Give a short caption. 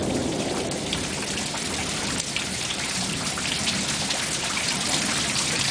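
Heavy thunderstorm rain falling steadily.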